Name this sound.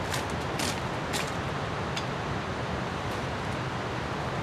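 running water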